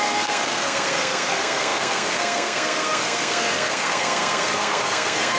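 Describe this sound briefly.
Vekoma mine train roller coaster running along its steel track, cresting a hill and dropping into a curve: a steady rushing rumble of wheels on rails with no clear rhythm.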